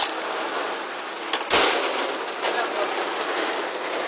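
Steady noise inside a bus, with a few small clicks at the start and one sharp, loud knock a little under one and a half seconds in, typical of a phone being handled.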